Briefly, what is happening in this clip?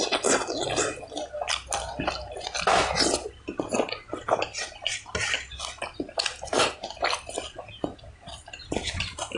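Close-miked wet chewing and lip smacking of rice and pork fry with bamboo shoots eaten by hand. It comes as many quick, irregular clicks and smacks.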